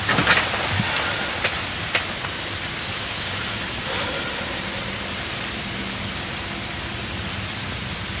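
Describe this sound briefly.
Steady hiss throughout.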